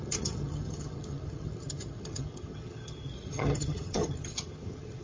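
Sharp metallic clinks of a steel tape measure knocking against a trailer hitch ball mount, two of them about half a second apart past the middle, with a few fainter ticks earlier, over a steady low hum.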